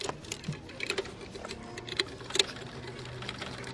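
Scattered light clicks and taps of a screwdriver, plastic wire connectors and the control board being handled while a furnace control board is mounted, with a faint low hum in the second half.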